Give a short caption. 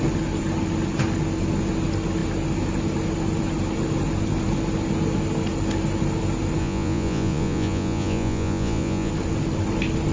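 Eggs frying in oil in a nonstick pan: a steady sizzle over a constant hum.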